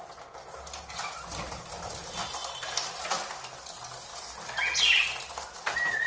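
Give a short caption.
Budgerigars in a small wire travel cage fluttering their wings and giving a few sharp chirps.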